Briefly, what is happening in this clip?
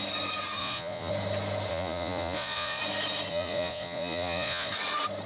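Benchtop bandsaw running with a steady motor hum while its blade cuts a pine board.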